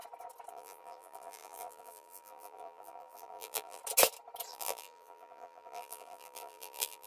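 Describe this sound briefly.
Small metal clicks, taps and rattles of steel bolts and hand tools being handled while a floor jack is bolted back together.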